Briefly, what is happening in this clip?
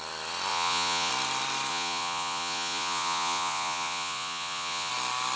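Backpack brush cutter's small petrol engine running at high revs while cutting grass.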